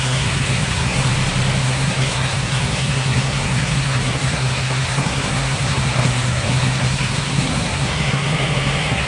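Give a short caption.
Heavy rain pouring down steadily, a dense even hiss, with a steady low hum underneath from a running motor.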